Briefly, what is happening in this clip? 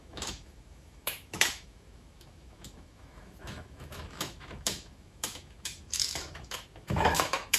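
Plastic Technic-style bricks and pins of a model truck chassis clicking and clattering as it is handled: scattered sharp clicks.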